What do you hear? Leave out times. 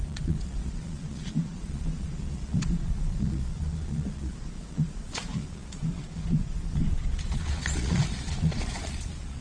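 Choppy low rumble of water and wind against a bass boat's hull and deck.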